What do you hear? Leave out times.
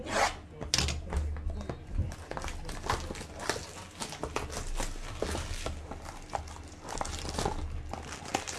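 Clear plastic shrink wrap on a trading-card box being torn open and crinkled, with the cardboard box rubbing and knocking as it is handled.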